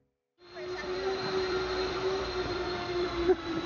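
Steady hum and high whine of small electric RC aircraft motors and propellers. It starts suddenly about half a second in.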